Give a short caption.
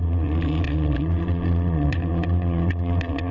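Car engine pulling hard as heard from inside the cabin, its note rising and falling several times with the throttle and gear changes, over the steady noise of tyres on a loose gravel track with frequent knocks and rattles.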